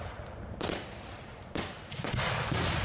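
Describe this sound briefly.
Aerial firework shells bursting overhead: about seven sharp bangs at uneven intervals.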